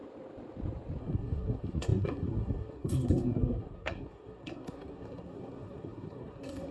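Small metal parts of a dismantled Makita M8700 rotary hammer (gears, bearings, spindle pieces) being handled and set down on a workbench: a handful of light, scattered clinks and clicks, with the rustle of a cloth rag and gloved hands in between.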